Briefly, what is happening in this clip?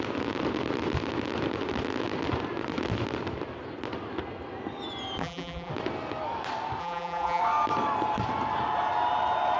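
Aerial fireworks bursting.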